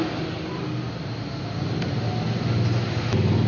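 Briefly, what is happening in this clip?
Motor vehicle engines passing in the background over a steady low rumble.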